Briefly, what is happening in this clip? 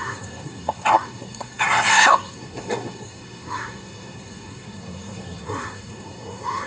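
Chickens clucking in a run of short repeated calls, broken by a few loud squawks.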